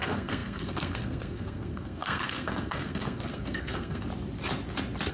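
Tarot deck being shuffled overhand, cards sliding and flicking against each other in faint, irregular soft rustles.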